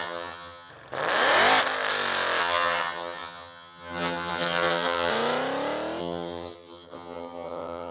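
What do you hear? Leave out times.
2015 Ford Mustang GT's 5.0 V8 breathing through Borla long tube headers and a 3-inch Borla S-Type or ATAK exhaust, accelerating and revving hard. The pitch climbs and falls repeatedly through the gears.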